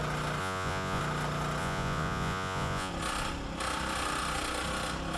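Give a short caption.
Engine-driven water pump running, with rattling machine noise and floodwater gushing from its discharge hose.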